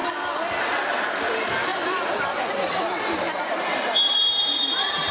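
Players and spectators calling out and chattering in a large sports hall during a volleyball rally, with a few sharp hits of the ball. Near the end a referee's whistle blows one steady high note for about a second and a half.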